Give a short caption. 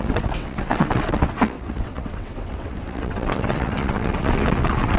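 Mountain bike being ridden over a rough trail: steady rumble and wind on the camera's microphone, with frequent knocks and rattles from the bike.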